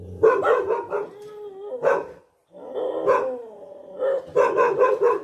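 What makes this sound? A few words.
dog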